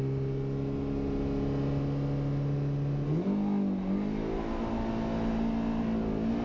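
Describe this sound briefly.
Peugeot 106 Rallye S1's 1.3-litre eight-valve four-cylinder engine, with a 4-2-1 manifold and Pugsport exhaust, heard from inside the cabin.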